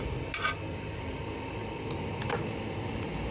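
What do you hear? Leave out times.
Kitchen clatter of pans, dishes and utensils knocking and clinking.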